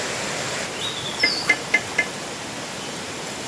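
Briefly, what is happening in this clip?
Small birds chirping over a steady outdoor hiss.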